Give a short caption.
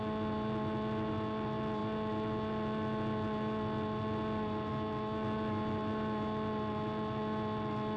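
Big Stick 60 model airplane's engine running steadily in flight, picked up by the onboard FPV microphone.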